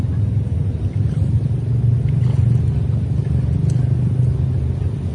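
A steady low engine drone running without change, with a few faint clicks.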